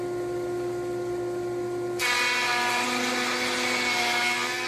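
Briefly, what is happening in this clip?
A 6-inch jointer switched on.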